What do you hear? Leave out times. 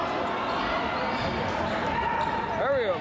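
A basketball being dribbled on a hardwood gym floor during live play, under a steady wash of crowd and player voices that echo in the large gym.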